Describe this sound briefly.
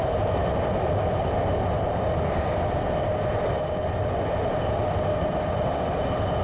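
Interior ride noise of a BART Fleet of the Future car in motion: a steady rumble of wheels on rail under the electric traction motors' whine.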